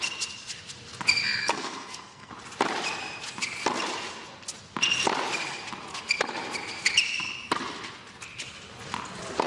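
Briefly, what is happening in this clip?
Tennis ball struck by rackets in baseline rallies on a hard court: a long series of sharp pocks, with short high shoe squeaks in between.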